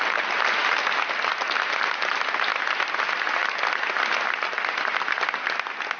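A large audience applauding, with dense clapping that thins out to a few scattered claps near the end.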